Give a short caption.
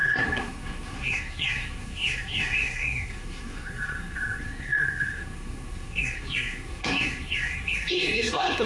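A caged songbird chirping and whistling: runs of four or five quick rising chirps alternate with longer held whistled notes.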